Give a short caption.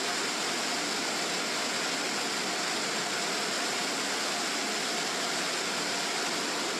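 Automatic car wash running.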